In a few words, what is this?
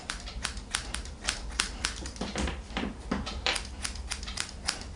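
scissors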